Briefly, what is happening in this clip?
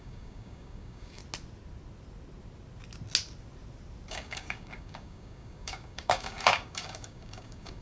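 Small plastic pens clicking and rattling as they are handled and sorted through. There are scattered single clicks.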